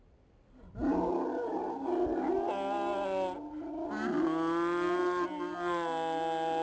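Girls' voices letting out a loud, long wail that starts about a second in. It wavers at first, then holds steady on one pitch, with a second, lower voice underneath.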